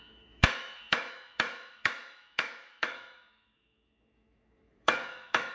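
Sharp knocks as a bottom bracket bearing is driven into a BMX frame through a wooden block, the metal frame ringing briefly after each blow. Six strikes come about half a second apart, then after a short pause two more.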